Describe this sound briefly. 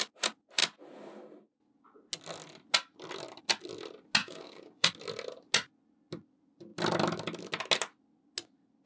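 Small magnetic balls clicking and snapping against each other as sheets of them are pressed, folded and joined by hand: many sharp separate clicks, with short rattles where whole rows of balls shift at once.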